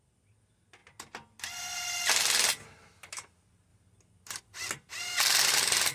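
Cordless Ridgid impact wrench running lug nuts onto a car wheel twice: each time the motor spins up with a whine, then switches to a short, loud stretch of rapid hammering as the nut seats. Light metallic clicks of the socket and lug nuts come between the runs.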